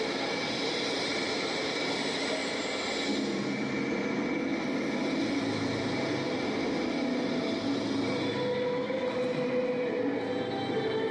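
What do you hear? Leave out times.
The routine's soundtrack playing over the hall's speakers: a steady, rumbling, train-like mechanical sound with no clear beat.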